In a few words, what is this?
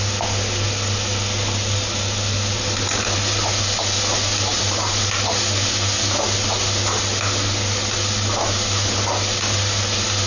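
stir-frying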